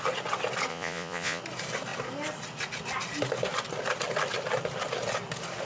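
A spatula stirring cocoa into cake batter in a bowl: a continuous run of small scrapes and taps against the side of the bowl.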